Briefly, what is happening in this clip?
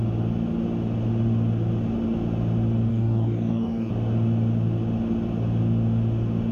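Cabin drone of the Cessna 310's twin piston engines and propellers in flight, steady.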